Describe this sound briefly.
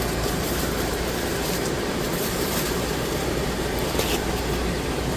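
Steady low hum and hiss of room background noise, with a few faint rustles of the diamond painting canvas being handled on the light pad.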